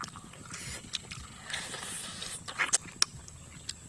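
A person chewing cooked chicken and smacking her lips, heard up close as irregular clicks and smacks.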